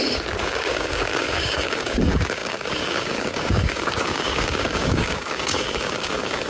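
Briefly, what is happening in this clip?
A hiker walking a rocky mountain trail.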